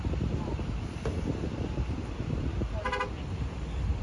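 A vehicle horn gives one short toot about three seconds in, over a steady low rumble.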